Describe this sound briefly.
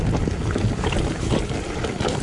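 Mountain bike riding downhill over stones and dirt: steady tyre rolling noise with frequent clicks and rattles from the bike, and wind buffeting the microphone.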